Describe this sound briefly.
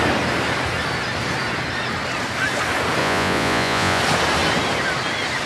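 Ocean surf.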